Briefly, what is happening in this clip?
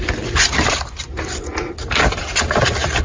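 Light, intermittent rustling and sliding of paper as an envelope is handled and tucked into a paper pocket of a handmade journal.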